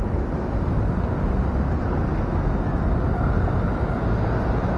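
Steady noise of road traffic, cars driving past on a multi-lane city street.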